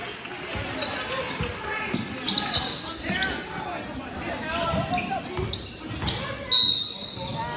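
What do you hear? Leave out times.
Basketball game on a gym's hardwood floor: balls bouncing, sneakers squeaking, and players calling out, all echoing in the large hall.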